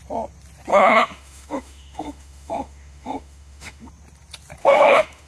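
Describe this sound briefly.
Goats calling.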